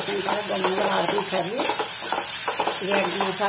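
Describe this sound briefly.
Onion masala sizzling as it fries in a steel pot, with a steel spoon stirring and scraping against the pot.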